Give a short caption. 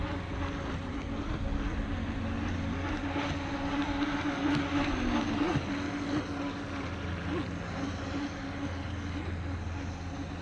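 Radio-controlled model boat's motor running out on the water, its tone bending up and down in pitch as it throttles and turns.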